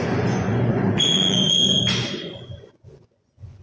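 Chalk writing on a blackboard: scraping strokes, with a high steady squeak from the chalk about a second in that lasts about a second.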